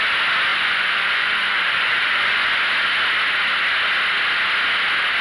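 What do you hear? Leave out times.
Drone propellers and motors heard from the camera on board: a loud, steady hissing whir with a faint low hum underneath, unchanging throughout.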